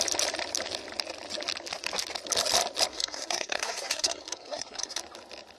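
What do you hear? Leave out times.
Mountain bike rolling over a rough dirt and gravel track, heard from an on-board camera.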